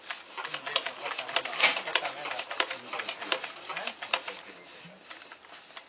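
Irregular clicks and scrapes with one sharp knock about one and a half seconds in, as the flat drive belt comes off the old diesel engine's flywheel pulley and falls to the ground.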